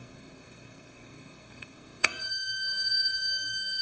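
A click about two seconds in as the pulse circuit is switched on, then a steady high-pitched whine with a string of overtones: a homemade joule-thief transistor oscillator driving a bi-toroid transformer, its coils singing at the switching frequency.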